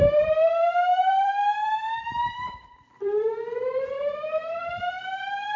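Notifier 3030 fire alarm system's DVC voice-evacuation tone over the building speakers: a slow whoop, rising steadily in pitch for about three and a half seconds, cutting off, then rising again. This is the evacuation alert tone that alternates with the recorded evacuation announcement. A low thump of handling noise sounds near the start.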